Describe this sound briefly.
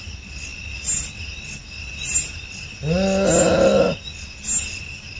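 Crickets and other night insects.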